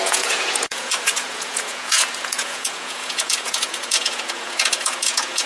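Irregular sharp metallic clicks and clinks of hand tools against the car's steel frame and fittings, the loudest about one and a half seconds in.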